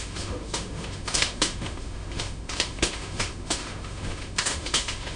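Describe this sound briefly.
Nunchaku being twirled and caught, giving quick, irregular sharp clacks as the handles strike the hands and body.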